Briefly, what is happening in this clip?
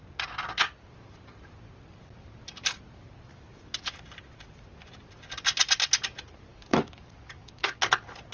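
Small socket ratchet clicking in quick runs while tightening the bolt of a metal pipe clamp on a propane stove's gas manifold, with single metallic clicks and taps between.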